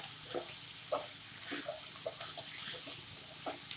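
Green beans, tomato and spices sizzling faintly in a kadai while being stirred, with a few light scrapes and taps of the spatula against the pan.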